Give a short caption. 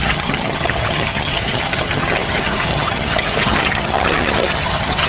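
Water splashing and pouring as a young elephant lying in a pool is scrubbed and doused from plastic bowls.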